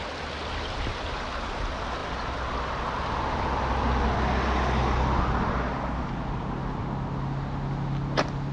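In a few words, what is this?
car traffic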